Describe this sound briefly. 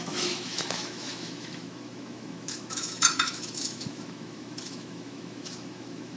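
Wooden spoon scraping and scooping a thick seed-and-bacon-fat suet mixture in a cast-iron skillet and knocking it into a metal muffin tin: scattered scrapes and clinks.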